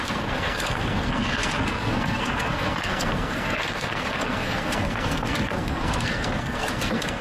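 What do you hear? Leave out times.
Mountain bike ridden over rough trail: wind rushing steadily on the microphone, with frequent clicks and rattles from the bike and tyres over the ground.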